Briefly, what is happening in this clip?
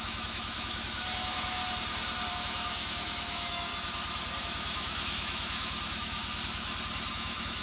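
Vertical band sawmill running steadily while it rips albasia boards into rafter battens.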